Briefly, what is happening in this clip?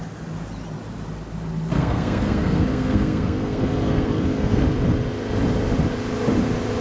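Motor boat under way: its engine running steadily over the rush of water along the hull, with wind buffeting the microphone.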